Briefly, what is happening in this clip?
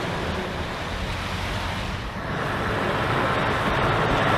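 Heavy truck diesel engines running as the trucks drive slowly past one after another.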